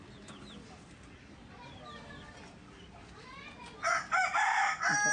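A rooster crowing loudly, starting about three-quarters of the way in with a rough opening and ending on a long held note. Before it, faint short bird chirps.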